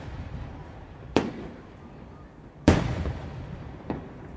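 Aerial firework shells bursting overhead: three sharp bangs, about a second and a half apart, the middle one loudest, each trailing off in a rumbling echo.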